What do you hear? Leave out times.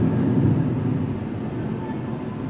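Audience applause and crowd noise, a dense roar that swells louder several times.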